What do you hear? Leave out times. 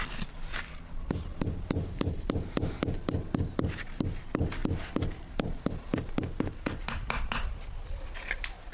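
A rubber mallet tapping granite paving stones down into wet mortar.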